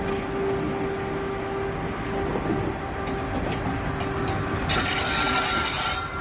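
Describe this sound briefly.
WCAM-3 electric locomotive running, its DC traction motor blowers giving a steady whine.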